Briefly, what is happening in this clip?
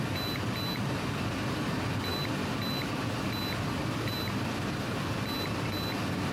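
Innova 5610 scan tool beeping as its buttons are pressed to scroll through the menus: about fifteen short high beeps spread out.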